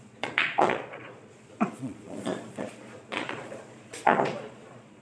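Billiard balls clacking together: several sharp knocks spread over a few seconds, the first cluster the loudest.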